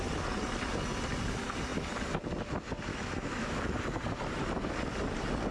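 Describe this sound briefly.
Steady, loud wind rush buffeting the camera microphone while riding a mountain bike down a trail.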